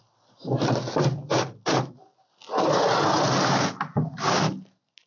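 Old carpet and jute padding being torn up and dragged off a truck cab's floor in several rough ripping pulls, the longest lasting over a second about two and a half seconds in.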